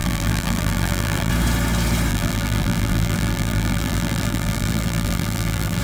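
Compact tractor running under load with its PTO-driven hammer mulcher cutting grass: a steady engine hum beneath a broad, even rushing noise from the mulcher.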